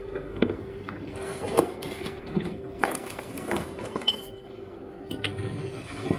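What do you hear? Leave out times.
Black plastic bin bags rustling and plastic drink bottles crinkling and clicking as they are pulled out of the bags by hand, in irregular short bursts. A steady machine hum runs underneath.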